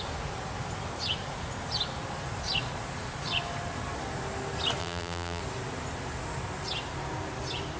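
Outdoor background: a steady low rumble of wind and distant noise, with short, high, falling chirps repeating about once a second.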